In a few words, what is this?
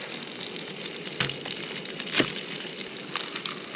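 frying pan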